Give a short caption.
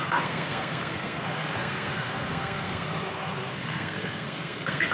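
Masala and browned onion sizzling steadily as they fry in oil in a steel kadai over a wood fire, with a few sharp clicks.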